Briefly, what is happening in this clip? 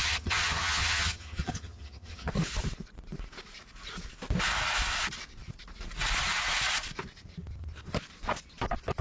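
Sandpaper being rubbed by hand over painted motorcycle bodywork to scuff the old clear coat before respraying.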